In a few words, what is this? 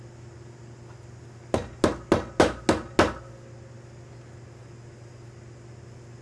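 knocking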